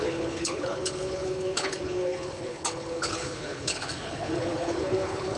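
Tikki and egg mixture frying on a large flat steel tawa griddle: a steady sizzle with sharp metal clacks of the spatula striking the griddle, about seven scattered through, and a steady low hum underneath.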